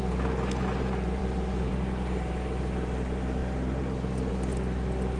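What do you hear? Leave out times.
KYMRON ZX22D mini excavator's diesel engine running at a steady speed while the machine digs, with now and then a faint knock.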